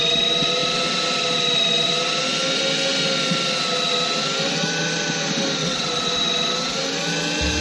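Daiwa electric fishing reel's motor whining steadily as it winds in line, its pitch wavering slowly up and down.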